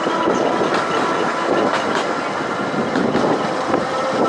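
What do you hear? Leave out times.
Seaton Tramway's narrow-gauge electric tram running along its track, heard from the open top deck: a steady rumble with frequent clicks of the wheels over the rails.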